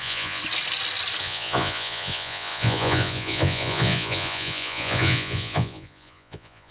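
Kitchen tap running water into the sink as a steady rush, turned off abruptly about six seconds in, with a few knocks over it.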